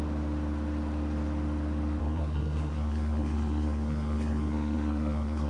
Jablanac-Rab, Ferry
Feery aproach harbour Jablanac
Ličko-Senjska županija, Hrvatska